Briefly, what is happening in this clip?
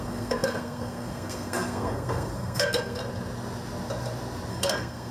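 Kitchen sounds: scattered clinks of utensils and dishes over a steady low hum.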